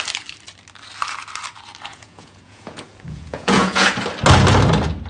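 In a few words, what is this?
paper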